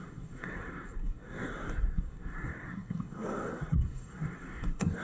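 A hiker breathing hard and rhythmically close to the microphone while climbing a steep trail, with about one breath a second. A soft thump comes about four seconds in and a sharp click about a second later.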